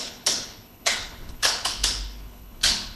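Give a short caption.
Circuit breakers in an electrical panel being flipped on one after another, switching on the room's lighting circuits: about nine sharp snapping clicks at uneven intervals.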